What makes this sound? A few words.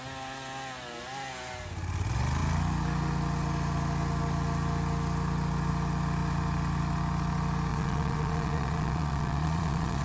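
stump grinder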